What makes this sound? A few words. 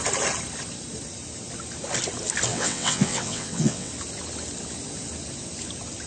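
water splash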